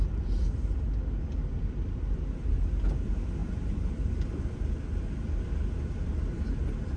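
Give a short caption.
Nissan NV350 Caravan's 2.5-litre turbodiesel engine running as the van drives slowly onto the ferry's car deck: a steady low rumble, heard from inside the cab.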